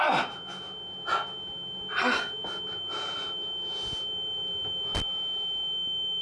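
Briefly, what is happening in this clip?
A high, steady ringing tone holds through.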